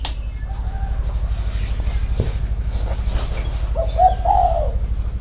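A bird giving two short, low, arching calls about four and a half seconds apart, over a steady low pulsing hum.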